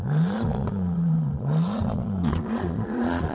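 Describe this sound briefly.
A looped toy-car engine revving sound: one motor-like tone that slides slowly down in pitch.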